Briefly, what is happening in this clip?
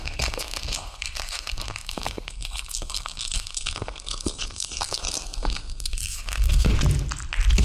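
A kitten chewing and gnawing raw chicken.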